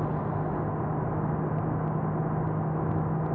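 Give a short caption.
Turbocharged 660cc three-cylinder engine of a Spoon-tuned Honda S660 running at high revs under full acceleration at speed, a steady drone with tyre and wind noise.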